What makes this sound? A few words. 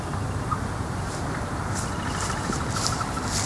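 ambience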